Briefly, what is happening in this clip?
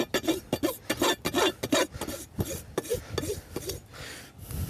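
Farrier's rasp worked back and forth in quick rough strokes, rounding off an edge.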